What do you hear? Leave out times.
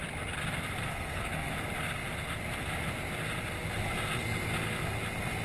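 Small scooter engine running steadily at cruising speed, with wind rushing over the microphone.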